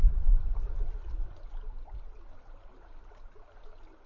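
River water flowing in a steady rushing wash, with a low rumble that is strongest in the first second and a half and then eases.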